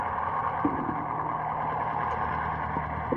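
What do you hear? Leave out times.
Boat engine running, heard underwater as a steady, muffled hum, with the wash of moving water.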